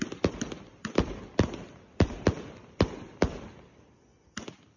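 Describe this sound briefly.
"Ghost" 200-shot consumer fireworks cake firing shot after shot.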